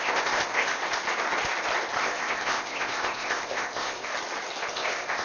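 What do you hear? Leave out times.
Audience applauding, many hands clapping at once.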